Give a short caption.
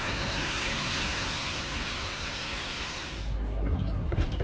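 Car driving over a rough test-track surface, heard as a dense low rumble.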